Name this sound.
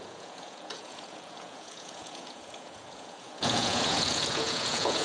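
deep frying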